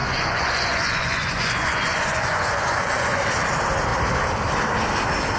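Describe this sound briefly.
Military jet aircraft engine noise.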